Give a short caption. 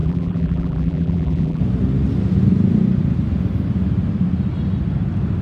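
Airbus A350-900 with Rolls-Royce Trent XWB turbofans passing high overhead.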